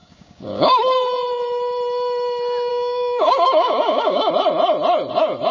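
A man's vocal mimicry of a German Shepherd dog: one long, steady howl-like note starting about a second in, which breaks after a few seconds into a fast, wavering howl.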